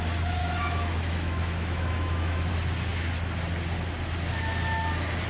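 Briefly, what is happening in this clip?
Steady low drone of an AIDA cruise ship passing close by under way, with scattered distant voices and calls over it.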